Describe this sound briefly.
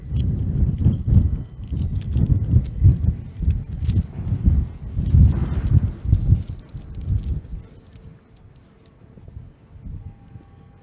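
Wind buffeting an outdoor microphone.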